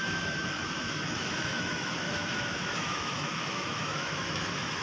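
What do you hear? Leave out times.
MRT-3 light-rail train running, heard from inside the passenger car.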